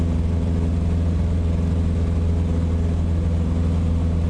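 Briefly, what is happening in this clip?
Steady drone of a light single-engine propeller airplane's engine and propeller in flight, heard inside the cabin: a loud, deep, even hum.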